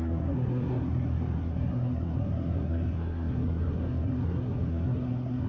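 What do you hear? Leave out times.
Cessna 172's four-cylinder piston engine and propeller running steadily, heard from inside the cabin, with the engine note shifting a few times.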